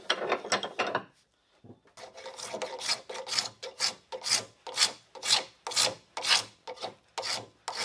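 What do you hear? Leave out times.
Hand tools shaping a walnut shotgun stock.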